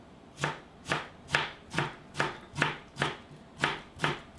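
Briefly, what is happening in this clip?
Kitchen knife slicing cabbage kimchi into thin strips on a wooden cutting board.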